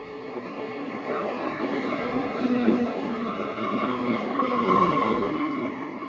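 Transperth electric suburban train pulling into the platform and slowing, the rumble of its wheels on the rails under a whine from its traction motors that falls steadily in pitch as it brakes. It is loudest as the cars pass about four and a half seconds in.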